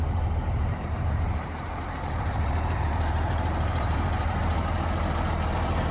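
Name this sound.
truck engine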